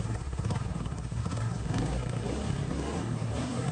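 Royal Enfield Classic 350's single-cylinder engine revved from idle on the throttle. Its exhaust beat quickens over the first two seconds, then it holds at higher revs with a wavering pitch.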